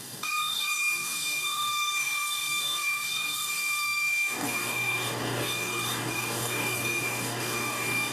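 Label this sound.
whistle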